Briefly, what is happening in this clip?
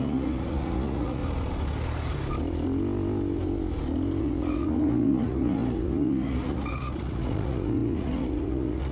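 KTM EXC 250F enduro bike's single-cylinder four-stroke engine running under load on the trail, its revs rising and falling again and again. Short knocks and rattles come through now and then.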